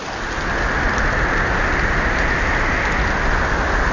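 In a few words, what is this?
rain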